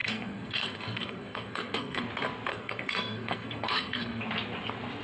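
Metal spoon clinking and scraping against a steel bowl as fried bread slices are dipped in sugar syrup: a quick run of light clinks that thins out near the end.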